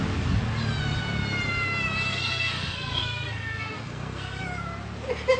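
Kittens meowing over and over, several high drawn-out meows overlapping and falling in pitch, as they beg for food. One short sharp knock comes near the end.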